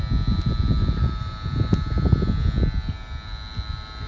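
Electric hair clippers buzzing steadily as they shave a head, with an uneven low rumble under the buzz.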